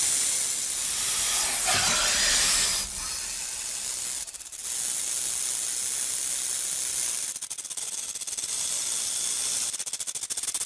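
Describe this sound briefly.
Rattlesnake shaking its tail rattle: a continuous high-pitched buzzing hiss.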